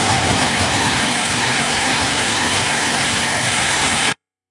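Electric food processor running steadily, its blade chopping chunks of peeled ginger. The sound cuts off suddenly near the end.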